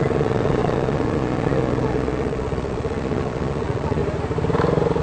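TVS Apache RR 310's single-cylinder engine running at a steady speed, with an even pulse and no revving.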